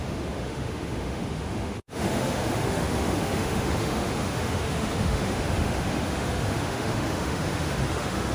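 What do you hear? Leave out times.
Blakiston Falls and its creek.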